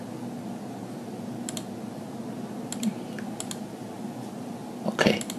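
A few sparse computer mouse clicks over a faint steady hum, with one louder knock near the end.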